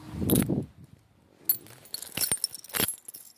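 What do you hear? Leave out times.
A bunch of keys jangling and clicking.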